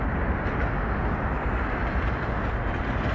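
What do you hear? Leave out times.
Steady city traffic noise from a busy multi-lane road below: a continuous low rumble of car engines and tyres.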